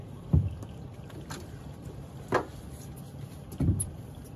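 Trap line being hauled hand over hand over a boat's gunwale, with a few sharp knocks, the loudest about half a second in, over a steady low rumble.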